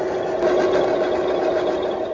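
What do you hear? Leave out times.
Radio-controlled scale model tanks running, a steady mechanical whine and engine-like drone from their drives.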